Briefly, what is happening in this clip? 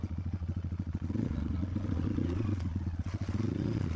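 Dirt bike engine running and being revved up and down over and over.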